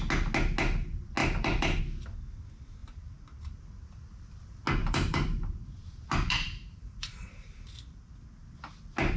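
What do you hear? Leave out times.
Hand tools clinking and knocking on the steel driveline of a dump truck while its U-joint bolts are worked loose.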